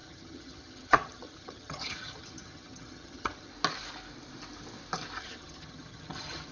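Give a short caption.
A spatula stirring and turning cauliflower and boiled potato pieces through masala in a nonstick kadai. A low, steady sizzle of frying runs underneath, broken by several sharp knocks of the spatula against the pan.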